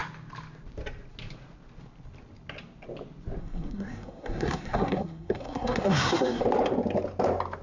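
Handling noises of toy buses being stowed in a kitchen cabinet: scattered knocks and clicks, then a longer stretch of scraping and rustling near the end as the toy buses are pushed in onto the cabinet floor.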